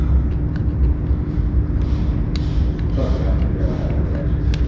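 A few sharp metal clicks and ticks as the screws of a Harley-Davidson Dyna's primary derby cover are started by hand, over a steady low hum.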